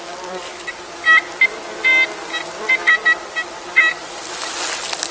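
Metal detector giving a series of short, high-pitched beeps at an uneven pace, the strong high tone of a target read as an imperial-era coin, over a steady faint buzz of insects.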